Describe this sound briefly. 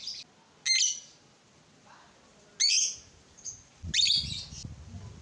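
Fischer's lovebird calling: a quick run of sharp high chirps.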